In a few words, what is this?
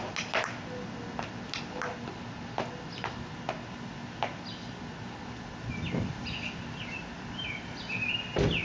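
bird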